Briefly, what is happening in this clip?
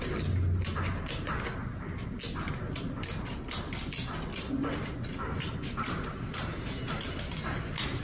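Small scissors snipping around a thin clear plastic transparency sheet: a long irregular run of faint sharp snips and crackles of the sheet.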